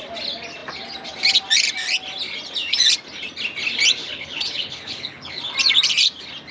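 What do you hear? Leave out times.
A flock of masked and Fischer's lovebirds chirping and twittering without pause, a dense overlapping chatter of quick high chirps.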